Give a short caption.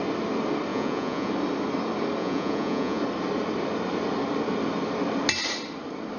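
A steady roar runs underneath scattered light metallic clinks of the steel damascus blade being handled on the anvil.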